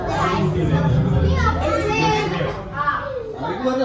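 Children's voices talking and calling out over one another at play, some high voices rising and falling in pitch.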